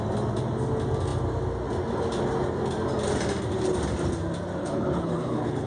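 Iveco 12 CNG city bus heard from inside while it drives: steady engine hum with a whine that slides down in pitch midway, and scattered rattles and clicks from the cabin.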